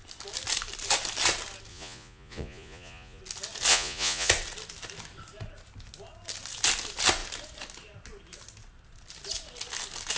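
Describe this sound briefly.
Foil wrappers of trading-card packs crinkling and tearing as they are opened by hand, in repeated bursts with quieter stretches between.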